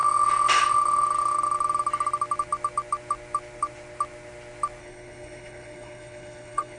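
Wheel of Names web app's spinning-wheel tick sound: rapid ticks that run together at first, then space out steadily as the wheel slows, the last tick about six and a half seconds in. A faint steady hum lies underneath.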